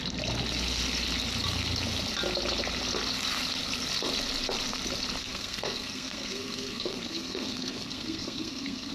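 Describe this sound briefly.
Oil sizzling and crackling steadily in a steel karahi on a gas burner, with scattered small pops.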